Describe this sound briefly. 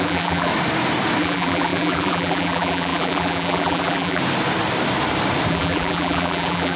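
Heavy rain falling steadily on waterlogged rice paddies, an even hiss.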